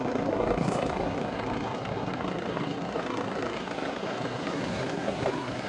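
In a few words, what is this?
helicopter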